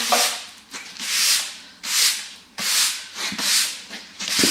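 Push broom sweeping a concrete floor: six scratchy bristle strokes, each swelling and fading, about one every three-quarters of a second.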